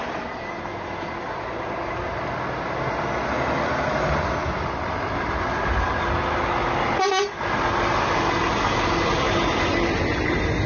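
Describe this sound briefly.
Heavy lorry engine running and growing louder as the lorry approaches.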